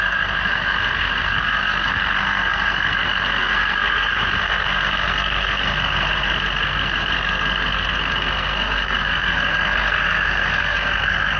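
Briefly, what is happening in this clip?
Ford F-550 Super Duty truck engine idling steadily.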